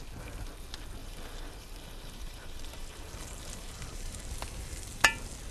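Campfire crackling and sizzling steadily, with scattered small pops and one sharp click about four and a half seconds in.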